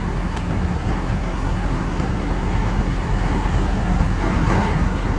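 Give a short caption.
Tigercat 234B log loader's diesel engine running steadily under load as the boom and grapple swing a tree, with a few sharp knocks.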